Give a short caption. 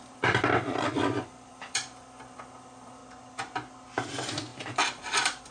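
Scattered clicks, taps and scrapes of hand tools and screws on a CRT monitor's metal chassis as its ground straps are undone.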